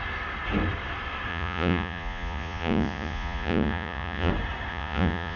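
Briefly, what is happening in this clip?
LMS Black Five 4-6-0 steam locomotive pulling away under load: its exhaust beats get quicker as it gathers speed, over a steady hiss of steam.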